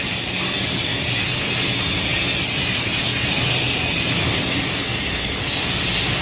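Pet grooming dryer running, giving a steady airy hiss with a faint low motor hum underneath.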